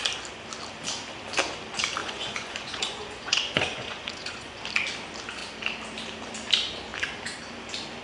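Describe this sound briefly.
Close-up eating sounds: two people chewing noodles and fried chicken, with wet mouth clicks and smacks at irregular intervals.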